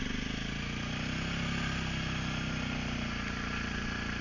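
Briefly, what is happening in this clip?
Suzuki King Quad 750 ATV on a rubber track kit, its single-cylinder engine running steadily while riding.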